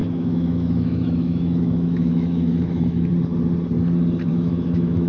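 Mack MRU grease vacuum truck running, a steady low drone with an even hum that holds the same pitch throughout.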